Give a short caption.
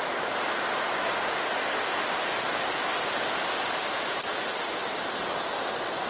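Ocean surf breaking on the shore, a steady rushing wash of waves.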